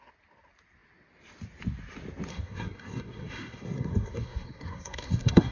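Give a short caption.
Handling noise, rustling and footsteps of someone moving around a car, with a few sharp clicks and knocks from the car's doors and door handles.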